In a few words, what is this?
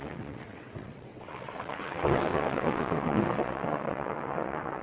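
thunder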